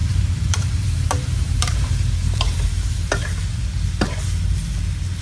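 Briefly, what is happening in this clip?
Metal spatula clacking and scraping against a metal pan as pieces of eel are stirred and fry, with a light sizzle.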